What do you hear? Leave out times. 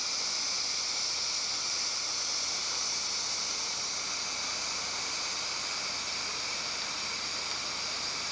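Fagor Splendid 10-quart pressure cooker venting steam through its lid valve.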